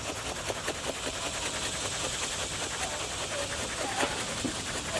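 Salt-and-pepper dry rub (with granulated garlic) shaken from a shaker held up high onto raw pork spare ribs: a steady, rapid pattering hiss of granules falling onto the meat.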